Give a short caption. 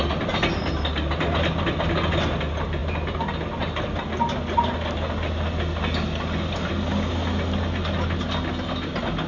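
Caterpillar 321D tracked excavator's C6.4 diesel engine running steadily as the machine travels on its steel tracks and swings, with a few sharp clanks.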